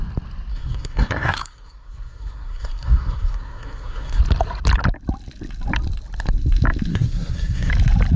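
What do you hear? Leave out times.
Water sloshing and trickling around a spearfisherman wading in off rocks and swimming out on a float, broken by scattered sharper splashes and knocks.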